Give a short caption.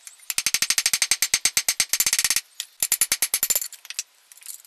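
Hand metalwork on forged steel hinges.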